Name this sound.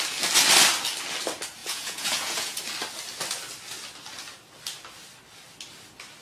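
paper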